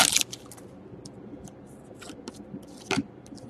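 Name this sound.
card pack wrapper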